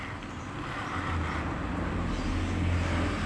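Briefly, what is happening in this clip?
Small plastic toy car pushed by hand across a tile floor.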